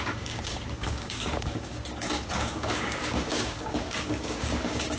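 Scissors working at thick plastic zip ties holding a replica belt in its cardboard box: faint scattered clicks and snips with rustling of the packaging, one sharper click about three and a half seconds in.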